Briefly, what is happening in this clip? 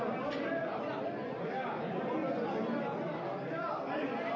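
Many men talking at once: an overlapping, unbroken chatter of conversation in a room.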